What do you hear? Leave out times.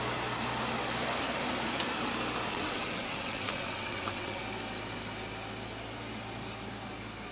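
Diesel engine of a JCB 3DX backhoe loader running steadily under working load while it spreads and levels loose soil.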